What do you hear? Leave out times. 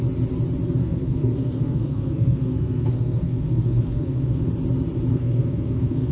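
A steady low background hum, even throughout, with no other sound over it.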